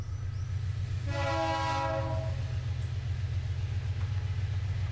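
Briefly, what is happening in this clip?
Diesel locomotives of a freight train running with a steady low drone, sounding the horn for the level crossing.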